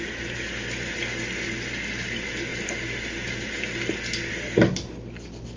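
Water running steadily from a bathroom sink tap, then shut off suddenly about four and a half seconds in, with a short loud sound as it stops.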